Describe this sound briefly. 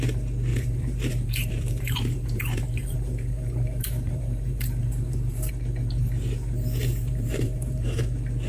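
Someone crunching and chewing a mouthful of freezer frost: scattered crisp crunches and crackles.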